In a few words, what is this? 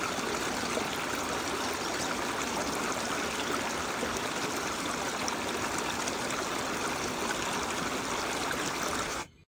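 stream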